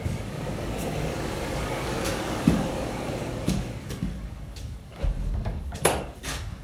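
Glass folding-door panels being pulled along their track, a steady rolling rumble with occasional knocks as the panels fold and swing. About five and a half seconds in comes a sharp, loud click, followed by a few lighter clicks.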